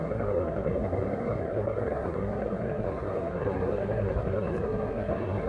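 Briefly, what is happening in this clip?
Wooden spatula stirring soaked sago pearls and potato in a non-stick frying pan, a few faint scrapes over a steady low rushing noise.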